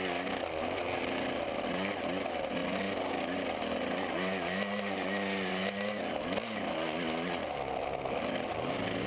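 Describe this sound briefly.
125 cc two-stroke motocross bike engine running hard on a dirt track, its pitch rising and falling again and again as the throttle opens and closes, heard onboard.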